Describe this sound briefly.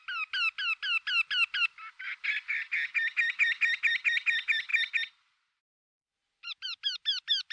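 Eurasian wryneck singing.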